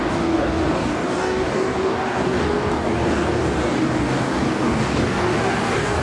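Heavy military vehicles driving past in a parade column: steady engine and drivetrain noise with a wavering whine.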